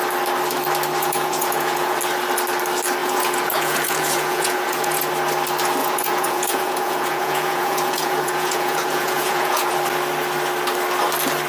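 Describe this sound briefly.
A steady hum made of a few fixed tones.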